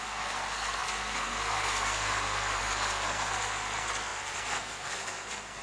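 Loaded Isuzu truck driving slowly past close by: its diesel engine running with tyre noise, growing louder through the middle and easing off near the end.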